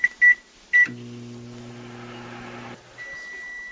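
Microwave oven keypad giving a few short high beeps as the cooking time is entered. The oven then runs with a steady low hum for about two seconds. A long, steady high beep follows, signalling that cooking has finished.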